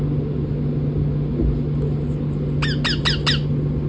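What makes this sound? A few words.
parakeet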